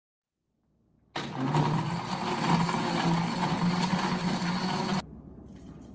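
Philips countertop blender running steadily as it blends a lychee smoothie, starting about one and a half seconds in and cutting off suddenly near the end. Then the thick smoothie pours from the blender jar into a glass jar, much quieter.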